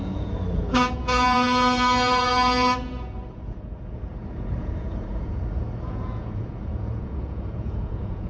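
Truck air horn: a short toot about half a second in, then one long steady blast of about two seconds. Afterwards the low rumble of heavy trucks driving past continues.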